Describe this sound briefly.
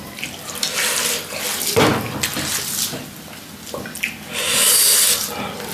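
Fingers mixing cooked rice with curry on a stainless steel plate: soft, wet squishing and rustling of rice, with fingertips pressing against the plate.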